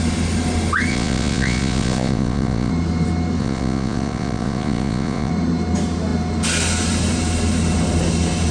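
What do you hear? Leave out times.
Steady low electric hum of a Randen (Keifuku) tramcar standing still.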